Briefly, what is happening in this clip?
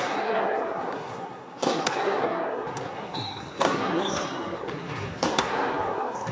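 A squash rally.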